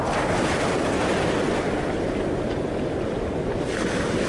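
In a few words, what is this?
ocean waves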